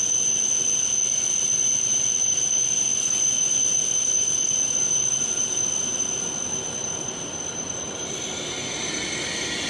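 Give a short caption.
E7 series Shinkansen train pulling into the platform: its rumble grows steadily louder as it approaches and runs past.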